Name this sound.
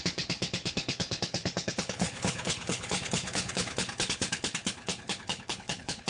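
motorcycle engine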